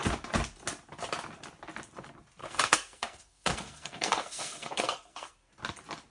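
Gallon-size Mylar foil bag with sugar in it, crinkling and crackling as it is handled and its creases are pulled out so the sugar settles and packs down. The crackling is irregular, thicker about two and a half seconds in and again past the middle.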